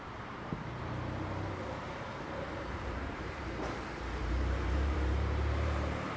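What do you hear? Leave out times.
City street traffic.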